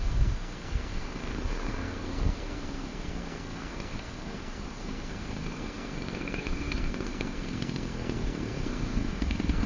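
Engine of a large-scale RC Beaver model plane droning faintly and steadily as it flies low over the field, with a faint high whine in the middle of the stretch. Wind rumbles on the microphone underneath.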